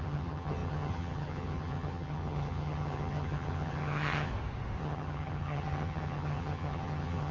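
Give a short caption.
Truck on the move: steady engine, tyre and wind noise with a faint steady whine that comes and goes.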